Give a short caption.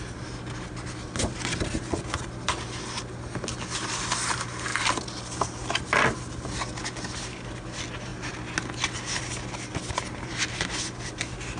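Sheets of patterned scrapbook paper rustling and sliding as they are handled and fanned out.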